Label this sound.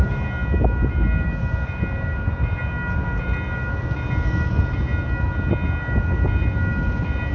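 trolley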